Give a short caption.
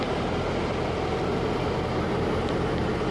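Steady whir and low hum of a 2001 C5 Corvette standing still with its electric radiator cooling fans running, heard from inside the cabin. A few faint clicks.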